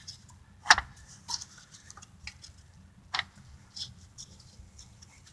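Scattered light plastic clicks and knocks as a cooling fan shroud is worked onto a Mazda 3 radiator, its tabs sliding into their slots. The sharpest click comes about half a second in, another about three seconds in.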